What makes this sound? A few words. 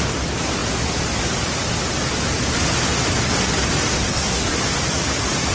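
waterfall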